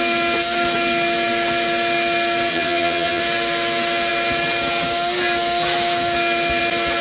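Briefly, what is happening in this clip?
Shop vacuum running with a steady whine over a rushing hiss of air as its hose and wand suck dust along a window sill.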